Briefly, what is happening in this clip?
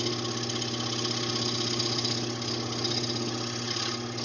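Scroll saw running with a wide pin-end blade cutting through pine, a steady reciprocating motor hum with a constant mix of tones.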